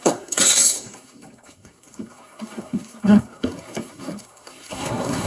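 A few sharp clinks and knocks as metal fittings and the hose are handled. About four and a half seconds in, water starts pouring steadily from a drain hose into a plastic bucket as the flooded steam boiler is drained.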